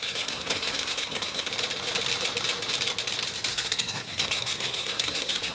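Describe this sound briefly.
A small electric motor-driven pump runs steadily with a constant high whine, over fast rattling scrapes of a whisk stirring calf milk replacer in a metal pail.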